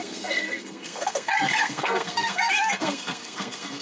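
A few short, wavering, high-pitched animal calls in quick succession.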